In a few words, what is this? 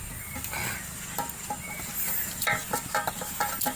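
chicken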